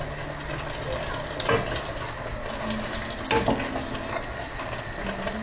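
Wooden spoon stirring a thick, simmering tomato and pepper sauce in a stainless steel pot, with the sauce bubbling and sizzling underneath. The spoon knocks against the pot twice, once a little under two seconds in and again about halfway through.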